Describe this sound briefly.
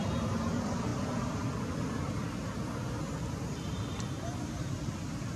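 Steady low rumble of outdoor background noise, like distant traffic.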